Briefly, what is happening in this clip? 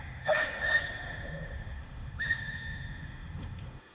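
Canoe paddling on calm water.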